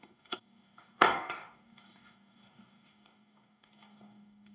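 Tableware being handled on a table: a few small clicks, then one sharp knock about a second in that rings out briefly, over a faint steady hum.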